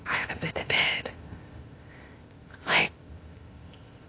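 A woman whispering a few breathy words, then one more short whispered word near the three-second mark, acting out a sleepy answer to a phone call.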